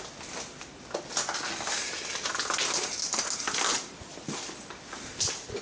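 Footsteps crunching over grit and debris on a littered floor, with irregular crackles and scrapes, busiest around the middle.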